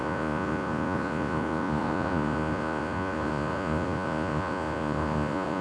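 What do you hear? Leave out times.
Sur-Ron X electric dirt bike cruising at a steady speed: a steady high electric drivetrain whine over wind and tyre noise.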